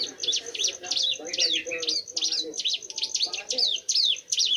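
Young prenjak gunung, a mountain prinia, singing nonstop: a fast, unbroken run of sharp, downward-sweeping chirps, about four or five a second.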